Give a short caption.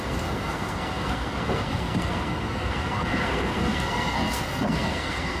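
A moving train heard from inside the carriage.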